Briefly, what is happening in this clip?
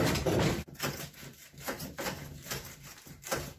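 Metal tractor cab door and its glass pane being worked apart by hand.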